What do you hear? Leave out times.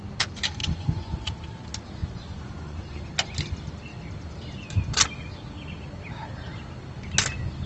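Scattered light clicks and clinks of hand tools and metal car parts being handled, coming at uneven intervals over a faint low background rumble.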